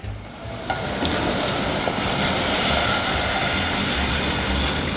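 Water poured in a steady stream from a plastic measuring jug into a stainless steel saucepan of sautéed minced chicken, starting about a second in.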